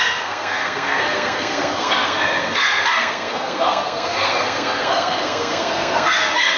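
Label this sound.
dog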